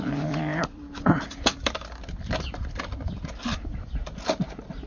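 A short humming voice, then a run of irregular sharp clicks and taps, the loudest between one and two seconds in.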